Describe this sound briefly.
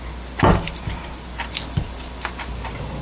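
Kitchenware clatter as a wooden spatula scrapes and knocks food from a frying pan onto a ceramic plate: scattered clinks and taps.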